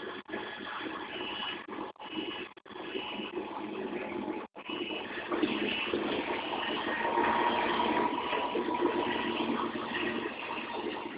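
Steady noise of vehicle engines running at an emergency scene, broken by a few brief dropouts in the first half and growing louder about five seconds in.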